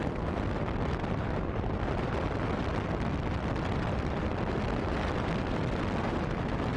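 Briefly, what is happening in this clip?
RC model airplane's motor running steadily in flight, heard from on board, with heavy wind rushing over the microphone.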